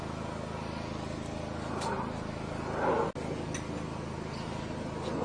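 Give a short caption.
High-pressure sewer jetter's engine and pump running steadily, with a few light clicks over it.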